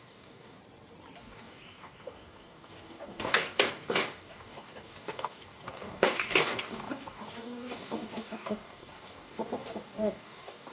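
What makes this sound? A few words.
chicken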